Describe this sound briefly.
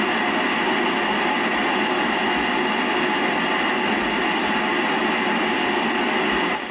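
Steady receiver static from a Yaesu FT-847 transceiver's speaker while it listens on the ISS downlink near 437.8 MHz, with no station coming through.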